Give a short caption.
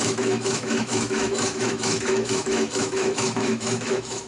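Hand-pull cord mini chopper chopping peeled garlic cloves: rapid, repeated pulls of the cord spin the blades with a steady whirring rattle of the garlic in the bowl.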